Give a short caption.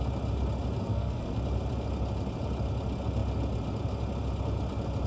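Heavy diesel engine idling steadily: an even, low rumble that does not rev or change.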